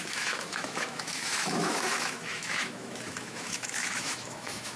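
Soft rustling with scattered light clicks, one louder rustle about two seconds in: handling noise close to the microphone.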